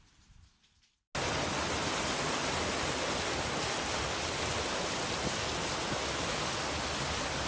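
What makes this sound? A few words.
rainstorm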